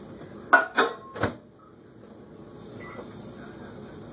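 A few sharp clicks and knocks at a microwave oven, then about three seconds in the microwave starts running with a steady hum.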